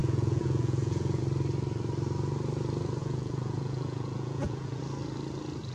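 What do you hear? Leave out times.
A motor vehicle engine running steadily, a low hum.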